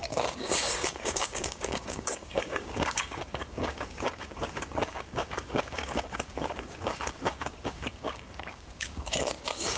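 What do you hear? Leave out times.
Close-miked crunching and chewing of roasted, chili-dusted bamboo shoot, a dense crackle of bites with several louder bouts of crunching.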